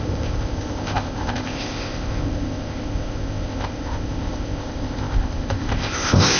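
Pen writing on paper: faint, scattered scratching strokes, with a louder scrape about six seconds in.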